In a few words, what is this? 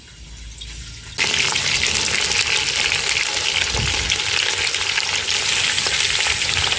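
frying meat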